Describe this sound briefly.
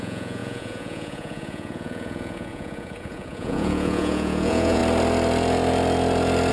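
Small Honda GX four-stroke engine on a bicycle with a pocket-bike CVT transmission, running.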